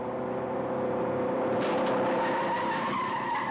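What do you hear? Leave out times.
Engines of a Renault 5 and a chasing Ford Transit van running hard, with tyres squealing through the bends.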